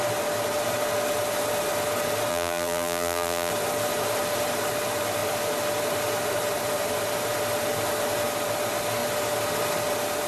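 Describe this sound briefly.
Round-rod sanding machine running steadily while wooden dowels and curved chair parts are fed through its sanding head: a constant whine over an even rushing noise.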